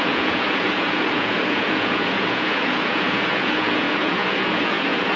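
Steady background hiss with a faint low hum and no other events.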